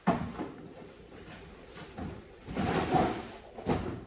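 Cardboard box and plastic packaging scraping and rustling as an electric scooter is lifted out of its box. There is a sharp knock about a third of a second in and another near the end.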